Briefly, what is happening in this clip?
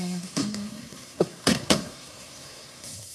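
Beef and broccoli sizzling in a frying pan while a wooden spatula stirs them, scraping and knocking against the pan.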